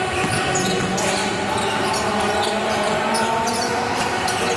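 Basketball bouncing on an indoor court: a run of short sharp knocks over steady hall noise, with echo.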